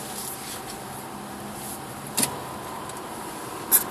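Cabin noise of a 2007 Subaru Forester driving on a snow-covered road: its flat-four engine and the tyres on packed snow run steadily, broken by two sharp knocks, one about halfway through and a louder one near the end.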